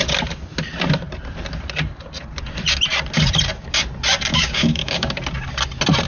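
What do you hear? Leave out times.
A plastic fuel pump and sender assembly being worked into a car's fuel tank opening: irregular scraping, squeaking and small clicks of plastic against the tank flange.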